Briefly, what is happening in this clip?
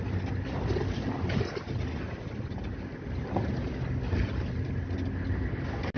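Engine and road noise of a moving ambulance, heard from inside the cab.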